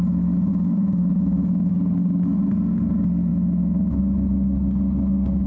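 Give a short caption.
38-inch Paiste Earth Year planet gong, tuned to C sharp (136.10 Hz), played continuously with soft felt mallets: a loud, steady, deep drone.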